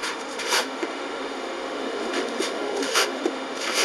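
Felt-tip marker pen writing on paper: a string of short, faint strokes.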